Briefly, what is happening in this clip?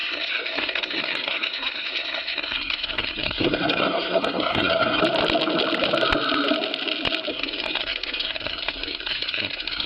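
Underwater sound picked up by the camera beside an oil-platform leg: a steady drone with several fixed pitches, peppered with frequent irregular sharp clicks and crackles.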